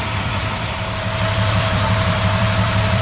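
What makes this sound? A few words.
fire truck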